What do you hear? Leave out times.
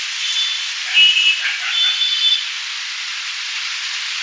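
Fingers rubbing and scratching through hair and over the scalp in a close-miked head massage, heard as a steady high hiss.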